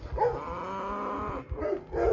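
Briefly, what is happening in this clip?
Animal calls.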